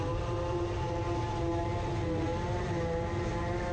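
A large engine running loud and steady at constant revs, with a droning whine over a low rumble.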